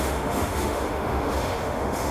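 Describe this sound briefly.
MTR Island Line Metro-Cammell electric multiple unit (M-Train) running at speed, heard from inside the car: a steady rumble of wheels on track over a low hum.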